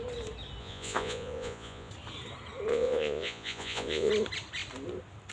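A dove cooing: a run of about five low, rounded coos under a second apart, the loudest about two and a half seconds in.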